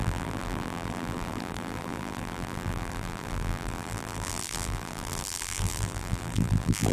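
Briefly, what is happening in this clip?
Footsteps crunching through dry fallen leaves.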